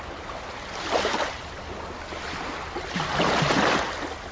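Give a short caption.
Outdoor rushing noise, steady.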